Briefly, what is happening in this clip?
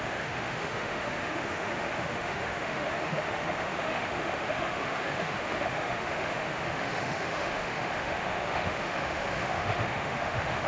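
Steady rushing noise that grows slowly louder as a JR 485 series 'Hana' electric train approaches.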